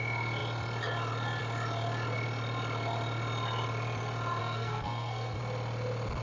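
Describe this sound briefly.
Small loader tractor's engine running at a steady speed, a constant low hum.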